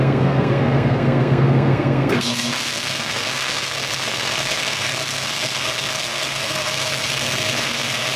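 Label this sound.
welder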